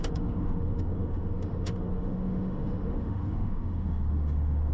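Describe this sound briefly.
Cabin sound of a 2001 Mini One R50's 1.6-litre four-cylinder petrol engine pulling the car along at a steady road speed, a constant low drone with tyre and road noise.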